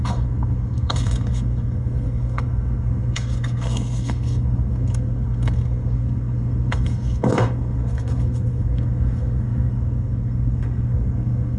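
Paper and a plastic lamination sheet handled while glue is run along the edges of a card cutout: scattered light clicks and scuffs, with one louder knock about seven seconds in, over a steady low hum.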